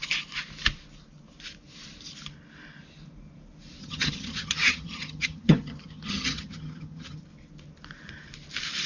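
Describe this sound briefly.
Jute twine being wound and pulled taut around a small wooden block by hand: scattered rustling and scraping of the twine against the wood.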